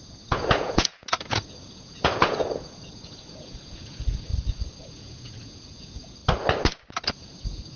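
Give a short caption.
Single shots from a Bergara BMR bolt-action .22LR rimfire rifle fired from a bench rest.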